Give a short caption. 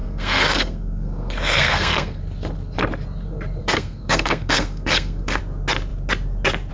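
Folding knife's 420 stainless steel blade slicing a sheet of paper in a sharpness test.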